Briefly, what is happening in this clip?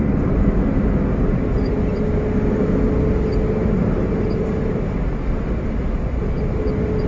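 Steady engine and tyre noise heard from inside the cabin of a moving car.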